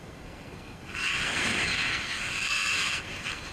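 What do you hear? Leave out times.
Close-up rustling and rubbing from a sleepwalking person's movements next to the body-worn camera microphone, in irregular hissy bursts.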